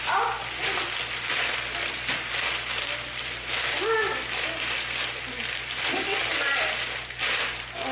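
Plastic poly mailer bag crinkling and rustling as it is handled, a dense run of small crackles, with a few short bits of voice in between.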